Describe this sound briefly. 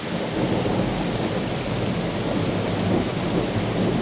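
A steady hiss of rain.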